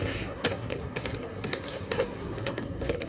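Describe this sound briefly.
Kite string being wound onto a hand-held spool (latai), the reel and string making irregular light clicks and rattles.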